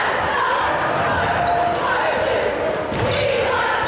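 Basketball dribbled on a hardwood gym floor, under the steady chatter and calls of a crowd in a large gymnasium.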